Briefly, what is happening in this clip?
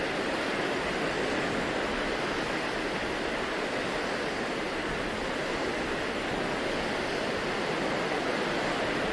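Small waves washing onto a sandy beach: a steady, even surf noise with no distinct crashes.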